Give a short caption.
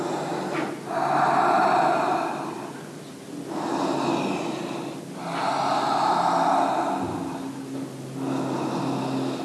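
Slow, audible ujjayi yoga breathing.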